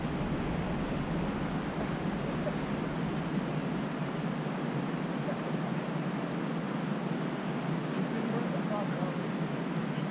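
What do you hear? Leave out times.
Steady rushing of white water in the creek below the bridge.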